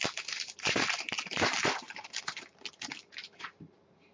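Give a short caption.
Trading-card hobby box and its wrapped card packs being torn open and handled.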